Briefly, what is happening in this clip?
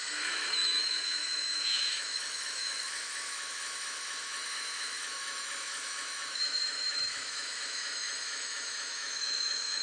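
JDM-88 1/14 RC hydraulic loader running with its lift arm and bucket being worked: the electric motor and hydraulic pump give a steady high whine and hiss, mixed with the simulated engine sound from the model's sound module.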